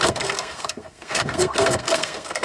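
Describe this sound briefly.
Small outboard motor being pull-started over and over: a run of rope pulls, each a short whirring crank.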